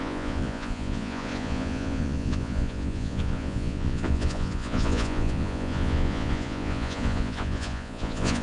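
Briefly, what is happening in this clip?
Polygon Siskiu T7 mountain bike riding fast down a dirt singletrack, heard from a bike-mounted camera: loud wind rush on the microphone over the rumble of knobby tyres on hard dirt, with frequent rattles and clicks from the bike over bumps.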